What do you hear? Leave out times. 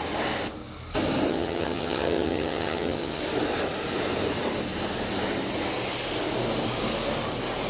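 High-pressure car-wash wand spraying water onto a dirt bike.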